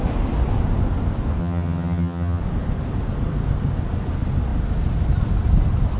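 Steady rumble of wind and road noise from riding a bicycle along a city street, with car traffic around.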